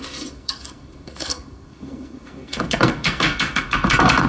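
A spoon knocking and scraping around the inside of a saucepan as sticky praline candy is cleared out. It opens with a ringing knock and has a couple of single taps, then a quick, louder run of scrapes near the end as the spoon spreads the candy across the lined baking sheet.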